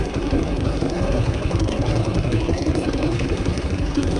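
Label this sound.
tractor engine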